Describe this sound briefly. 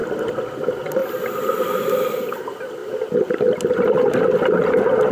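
Scuba diver's open-circuit regulator breathing heard underwater.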